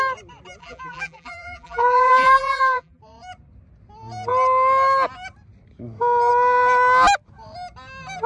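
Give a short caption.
Goose calls blown at close range by hunters calling to geese overhead.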